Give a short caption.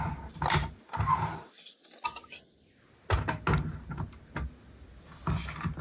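Handling of a 1/24 diecast metal model van: small clicks and thunks as its opening doors and tailgate are worked, with rubbing and shifting of the model on the table between them.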